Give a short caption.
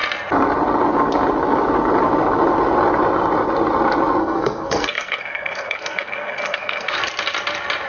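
Marbles rolling and clattering down a wooden marble-run ramp: a steady rolling rumble broken by bursts of rapid clicking and rattling.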